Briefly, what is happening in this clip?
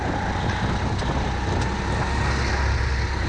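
A kart's engine heard from on board while lapping, its pitch rising and falling as it accelerates along the straights and eases off for the corners.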